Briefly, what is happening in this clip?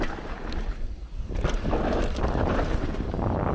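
Mountain bike descending a rough dirt trail, heard from the rider's action camera: tyres rolling over dirt and roots, the bike rattling and knocking over bumps. The noise surges and dips in loudness all the way through.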